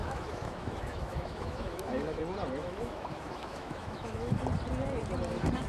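Hooves of a show-jumping horse cantering on a sand arena, heard as dull low thuds under people's voices talking.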